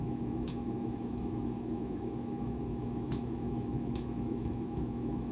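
Small, sharp clicks of a hook pick working the pins inside a Dom Sigma pin-tumbler lock cylinder, three of them louder: about half a second in, past the middle, and shortly after, with fainter ticks between, over a low steady hum.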